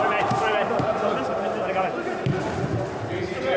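A football kicked on artificial turf, one sharp thud about two and a half seconds in, echoing in a large indoor sports hall, amid players' distant shouts and calls.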